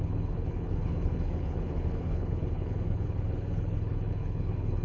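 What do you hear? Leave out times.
Kubota tractor's diesel engine running steadily under load while its front-mounted snowblower clears snow, heard from inside the cab.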